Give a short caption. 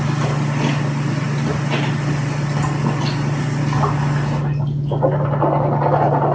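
Water running from a bathroom tap into the sink with splashing.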